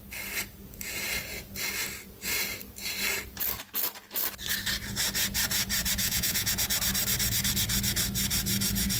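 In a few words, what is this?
sandpaper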